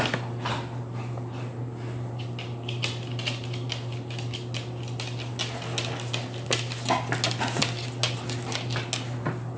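Cats pawing and scrabbling at a thin cardboard box, an irregular run of light scratches, taps and scrapes that grows busier in the second half, over a steady low hum.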